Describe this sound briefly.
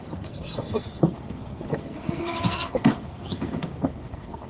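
Zwartbles lambs bleating a few times, each bleat wavering in pitch.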